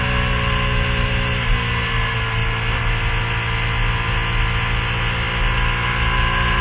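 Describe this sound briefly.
Sport motorcycle engine running at speed on a twisting road.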